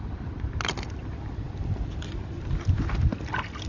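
Water splashing and dripping at a rocky pool edge: a sharp click about a second in, then several small plinks and splashes, over a steady low rumble.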